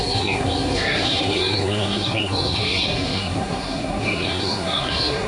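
Small birds chirping and twittering in a continuous background chorus, many short calls overlapping, over a faint steady hum.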